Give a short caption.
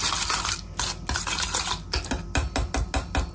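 Small wire whisk mashing and beating silken tofu in a stainless steel bowl, its wires clicking and scraping against the metal.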